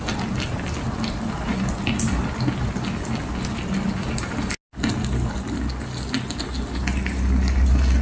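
Pot of army stew (budae jjigae) bubbling on a tabletop burner: a steady low rumble with many small pops and crackles, cut off briefly twice.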